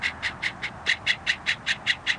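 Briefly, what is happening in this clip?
A bird calling.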